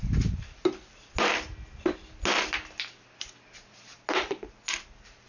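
Heavy wooden mallet whacking a glued-up wood block clamped to a bench edge: two hard, sharp cracks about a second apart, with lighter knocks before and after. The blows break the block off, the wood failing rather than the Titebond II glue joint.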